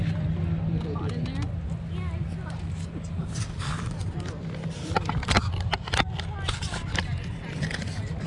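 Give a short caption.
A GoPro action camera being handled by hand.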